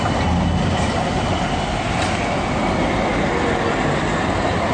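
Electric tram moving off along its track, a low rumble of wheels and running gear that is strongest in the first second and then eases as it draws away.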